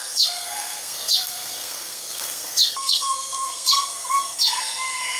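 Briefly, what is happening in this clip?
Sparrows chirping.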